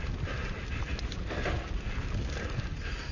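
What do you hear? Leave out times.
Bird Aeris AM9 29er enduro mountain bike descending a rough dirt trail: a steady rumble of tyres over roots and ground, with scattered knocks and rattles from the bike and wind buffeting the chin-mounted camera.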